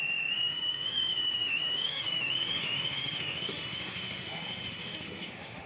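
A motor vehicle engine running close by, with a low pulsing rumble under a loud, high, wavering whine. It starts suddenly and fades near the end.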